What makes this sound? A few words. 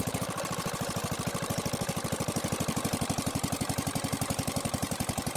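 water pump engine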